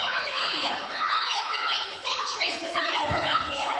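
Many children's voices calling out and chattering at once in a large hall.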